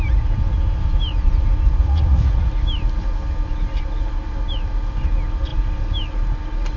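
A bird calling over and over, one short falling chirp about every second and a half, over a steady low rumble.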